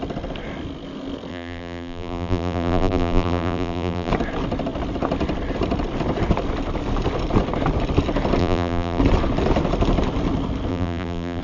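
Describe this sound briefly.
Mountain bike descending a rough dirt and rock trail: the tyres crunch over the ground and the bike rattles over bumps, with rapid mechanical ticking from the coasting freewheel.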